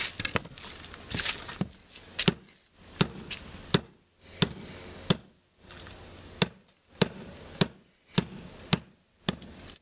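Scraping and light knocks at first, then hand-hammer blows on the roof deck: about a dozen sharp strikes at a steady pace, roughly one every two-thirds of a second, with a short pause midway. The sound cuts off suddenly shortly before the end.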